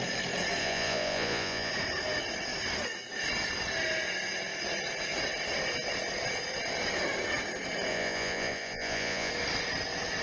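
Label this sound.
circular saw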